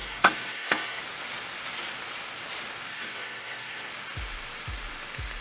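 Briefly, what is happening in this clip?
Chicken strips sizzling in a stainless steel frying pan.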